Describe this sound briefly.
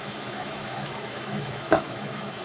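Sharp clicks and knocks of plastic parts of a disco light's housing being handled and fitted together, three in all.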